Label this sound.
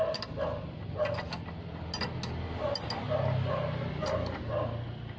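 dog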